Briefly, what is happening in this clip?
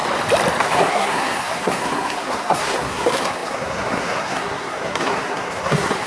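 Choppy sea water lapping and slapping against the hull of a drifting boat, with light wind on the microphone and a few small splashes.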